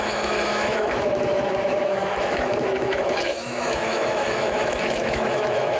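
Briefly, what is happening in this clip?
Immersion (stick) blender running in a plastic measuring jug, puréeing a mango-coconut dessert base until it is creamy. The motor's pitch shifts a few times as the blade is moved through the mix.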